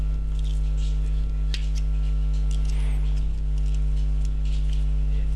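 Loud steady electrical mains hum, with a few faint clicks and scrapes from a screw-on F connector being twisted by hand onto RG6 coaxial cable.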